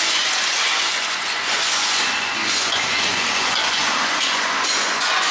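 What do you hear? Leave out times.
Eggs frying in hot oil in a steel wok.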